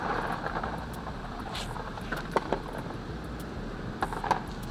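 Handling noises under a car: a scraping rustle for about the first second and a half, then a few scattered light knocks and clicks, over a steady low hum.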